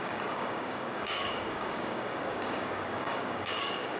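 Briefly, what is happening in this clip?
Metal spatula clinking against a ceramic bowl and a steel oedometer ring as soil is scraped into the ring and tamped down.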